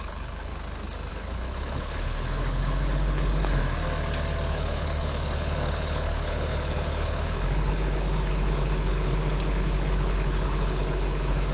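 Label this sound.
excavator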